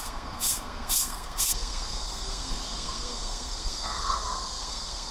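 Sesame seeds rattling in a container as it is shaken over a plate, about two shakes a second, stopping about one and a half seconds in. After that there is only a faint steady hiss.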